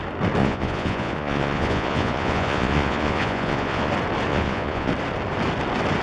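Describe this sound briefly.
Wind buffeting the microphone of a camera on a moving motorbike, over the road and engine noise of the ride.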